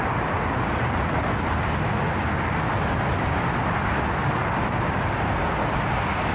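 Steady outdoor ambient noise: an even hiss and low rumble with no distinct events.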